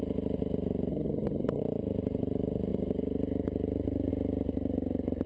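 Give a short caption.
1998 Yamaha YZ400F's four-stroke single-cylinder engine running under way on a dirt trail, its pitch rising and falling with the throttle. Scattered knocks and clatter come from the bike over the bumps.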